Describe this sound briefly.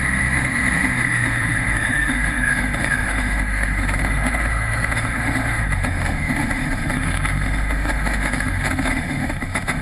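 Side-by-side UTV engine running steadily under way on a dirt road.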